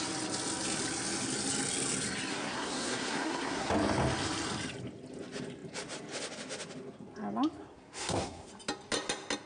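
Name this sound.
water tap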